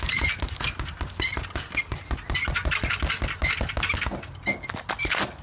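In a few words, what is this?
speed ball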